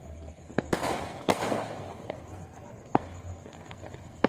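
New Year fireworks and firecrackers going off: a series of sharp bangs at irregular intervals, the loudest about one and a half seconds in and again about three seconds in, with two quick reports close together near the end.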